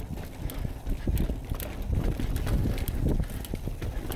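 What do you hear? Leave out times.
Mountain bike riding over a rocky trail: steady tyre rumble with frequent knocks and rattles as the wheels hit rocks, getting louder and quieter in waves.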